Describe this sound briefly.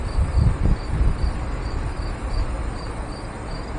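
A cricket chirping steadily in an even rhythm of short, high chirps, over a low rumble of outdoor noise.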